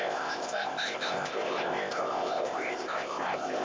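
Speech: several people talking at once, voices overlapping with no break.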